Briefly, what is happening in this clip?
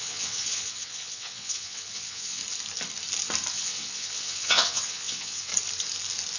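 Spice-stuffed mackerel shallow-frying in hot oil in a nonstick frying pan: a steady sizzle with scattered sharper crackles of spitting oil.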